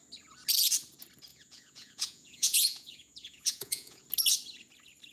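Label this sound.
lovebird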